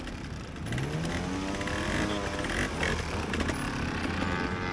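Trials motorcycle engine revved in several quick blips, each rising and falling in pitch, starting about a second in and settling to a steadier run near the end.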